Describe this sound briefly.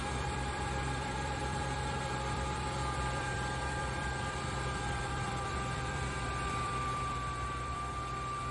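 Kubota L2501 tractor's three-cylinder D1703 diesel engine running steadily under heavy, sustained load as the tractor drives uphill, with a thin steady whine above the engine drone.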